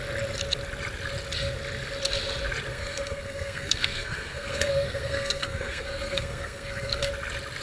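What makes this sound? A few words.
kayak paddling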